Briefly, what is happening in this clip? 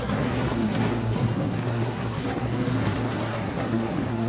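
Moonen 85 motor yacht passing: the wash of its hull and wake with wind on the microphone.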